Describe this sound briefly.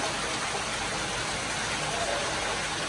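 Steady rushing and splashing of water in a koi pond, churned by its aeration jets and flowing inflow.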